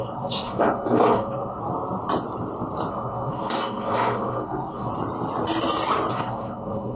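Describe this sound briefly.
Metal utensils clattering against a metal kadhai as boiled noodles are tipped in from a colander and mixed into stir-fried vegetables.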